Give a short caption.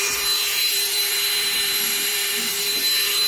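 Electric manicure nail drill running with a steady whine, its thin cone-shaped bit rubbing over the cuticle and side nail folds as the dead skin is cleaned away.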